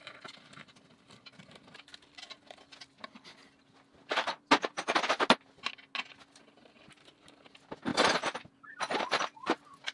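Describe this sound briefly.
Hand ratchet on a long extension clicking in several short, quick bursts as the oil pan bolts are run down, with a faint steady hum underneath.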